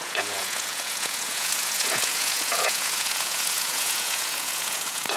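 Sliced onions and red pepper sizzling in a hot frying pan over campfire embers, a steady crackling hiss. A single sharp crack comes about four and a half seconds in.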